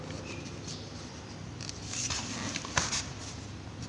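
Pen writing on paper, a faint scratching of strokes, with a single sharp tap about three seconds in.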